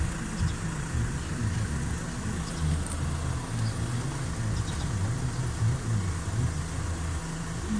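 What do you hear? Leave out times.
A van's engine idling steadily, a low even hum.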